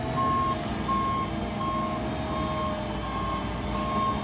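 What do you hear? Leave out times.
Concrete mixer truck reversing, its backup alarm sounding a steady series of evenly spaced beeps over the diesel engine running.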